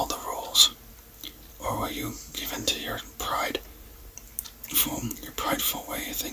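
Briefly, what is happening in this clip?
A man whispering faintly, in short breathy phrases with sharp hissing 's' sounds.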